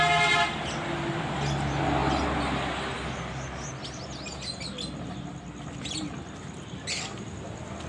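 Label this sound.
car horn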